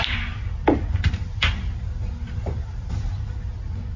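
A few short, sharp clicks and taps, a pair close together just after the start and then three or four single ones, over a faint steady low hum.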